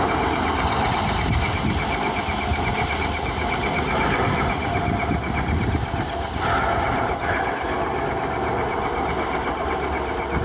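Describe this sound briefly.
Small engine running steadily at a constant speed.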